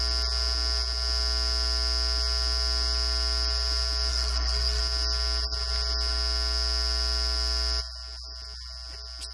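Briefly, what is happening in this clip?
Electrical buzz with mains hum: a steady chord of many fixed tones over a strong low hum and a high whine.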